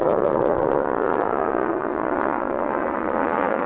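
Loud, steady jet engine noise from a formation of F-4 Phantom fighters flying past, their J79 turbojets trailing smoke; the sound starts abruptly.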